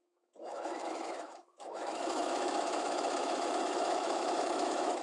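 Sewing machine stay-stitching along a skirt hem, running in spurts: a run of about a second, a brief stop, then a steady run of about three and a half seconds before it stops.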